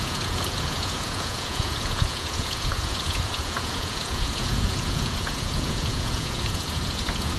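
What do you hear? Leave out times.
Steady heavy rain falling on a clay-tiled roof and wet ground, with scattered drops ticking.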